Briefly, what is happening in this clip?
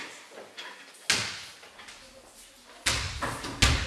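A basketball bouncing on a hollow wooden stage floor.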